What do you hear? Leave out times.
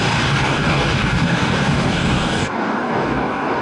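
UK police car sirens.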